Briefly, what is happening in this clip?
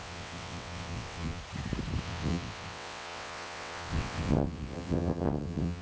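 Wind buffeting the microphone in irregular gusts, low rumbles over a steady outdoor hiss.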